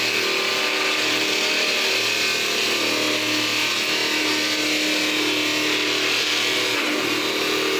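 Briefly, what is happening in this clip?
Electric-motor-driven wood-log sawdust machine running and milling wood into sawdust: a steady, continuous mechanical noise with a low hum under it.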